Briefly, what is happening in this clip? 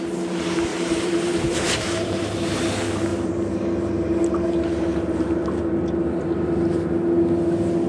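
Boat motor running steadily at low speed, a constant even hum that grows slightly louder over the stretch, with a couple of sharp clicks.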